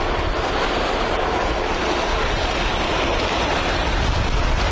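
Wind buffeting the microphone with a heavy rumble, over a steady wash of water.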